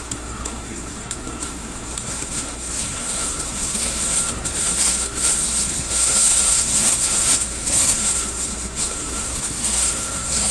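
Water boiling hard in an aluminium saucepan over a gas burner: a steady hiss that swells in the middle, with scattered small ticks.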